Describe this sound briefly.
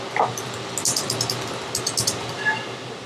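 Computer keyboard typing and mouse clicks: short, quiet key clicks in irregular bursts as a phone number and a short text message are typed, over a faint steady hum.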